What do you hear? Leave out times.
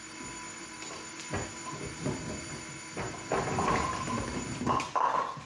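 Nine-pin bowling throw: knocks and a thud with a rolling rumble as the ball goes down the lane.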